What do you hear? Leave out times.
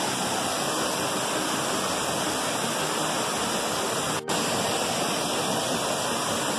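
Steady rushing of a waterfall, white water pouring and splashing over rocks.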